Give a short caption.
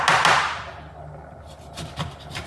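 Knife cutting a lemon on a chopping board.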